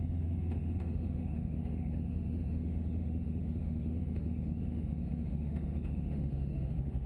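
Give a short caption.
Formula Offroad buggy's engine heard from inside the cockpit, running at low revs while the car rolls slowly.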